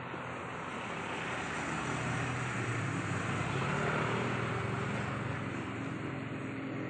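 Road traffic: a vehicle passing on the street, its engine and tyre noise swelling to a peak about three and a half seconds in and then easing off.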